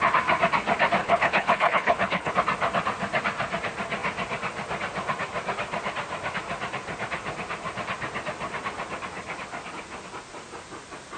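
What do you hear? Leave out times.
Steam locomotive working hard with a train.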